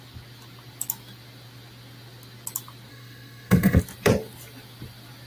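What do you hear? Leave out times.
Computer mouse clicks: a few scattered sharp clicks.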